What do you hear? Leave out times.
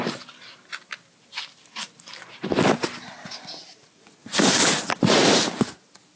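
Close handling noise: three bursts of rustling and rubbing, with sharp clicks, as a plastic toy and the camera are handled against the microphone.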